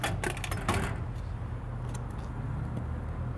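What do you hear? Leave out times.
Gas pump nozzle dispensing fuel into a car's tank.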